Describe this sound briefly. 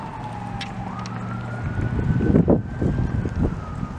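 Emergency vehicle siren in wail mode.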